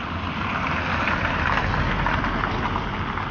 Sound effects > Vehicles
a combustionengine car driving by
car, driving